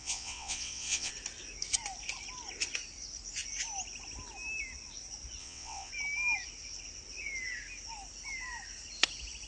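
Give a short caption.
Outdoor countryside ambience: birds chirping with many short, repeated calls over a steady high-pitched drone.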